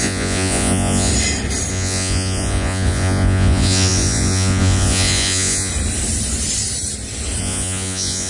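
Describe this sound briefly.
Double-stack intermodal well cars rolling past: a steady rumble of steel wheels on the rails, with high-pitched wheel squeal over it.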